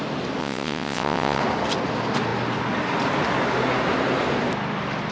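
Street traffic: a vehicle passes, its noise swelling about one and a half seconds in and fading a few seconds later, over a steady low engine hum.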